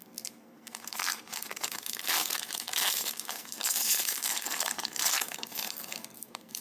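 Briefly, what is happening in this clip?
Crinkling of a trading-card pack's foil wrapper as it is pulled from the box and torn open.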